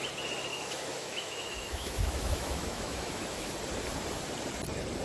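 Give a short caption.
Steady rush of a river flowing.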